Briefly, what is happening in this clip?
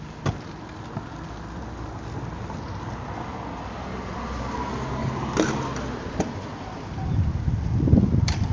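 Stunt scooter riding on stone paving: the wheels roll over the slabs, with a few sharp clacks of the scooter hitting the ground.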